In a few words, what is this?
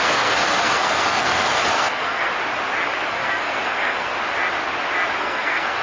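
weir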